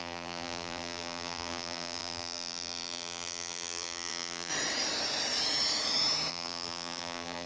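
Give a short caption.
Freewing F-16's 90mm electric ducted fan, a high whine with the rush of air around it, swelling as the jet makes a low pass.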